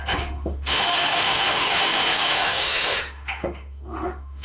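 Electric ratchet running for about two seconds while an exhaust header is being unbolted, with light metal clicks and knocks before and after.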